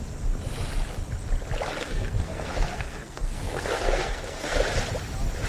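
Pond water sloshing and splashing as two people in waders drag a seine net through it toward the bank, in swishes about once a second, over a low wind rumble on the microphone.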